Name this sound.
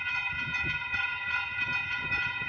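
crossing bell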